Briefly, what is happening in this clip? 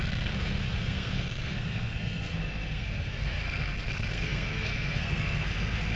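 Mercedes-Benz LO-914 minibus's OM904 four-cylinder diesel running under way, heard from on board.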